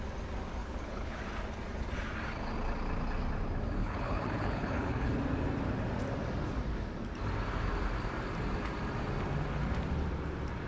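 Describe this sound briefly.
City road traffic: vehicles passing on the street.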